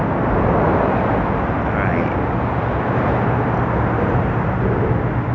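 Steady outdoor rumble and hiss, with a low hum that comes in about halfway through.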